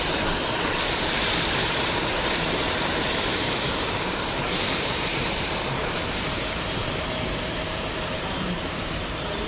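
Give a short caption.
Paddlewheel aerator churning the pond water.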